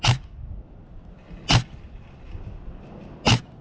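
Three single shots from a custom-built airsoft DMR, each a sharp crack with a low thump, spaced about a second and a half apart.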